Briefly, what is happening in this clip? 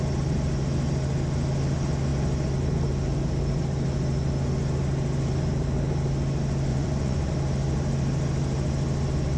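Helicopter engine and rotors running steadily, a loud even drone with a strong low hum that does not change.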